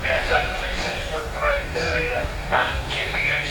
Jacksons Ln, Scarborough, UK - gold cup 2022 ... lightweight practice ...
the steve henshaw gold cup 2022 ... lightweight practice ... dpa 4060s on t-bar on tripod to zoom f6 ...